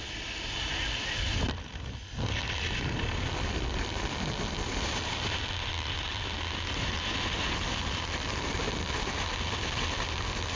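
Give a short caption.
Freefall wind rushing over the camera microphone, a steady loud roar heaviest in the low end.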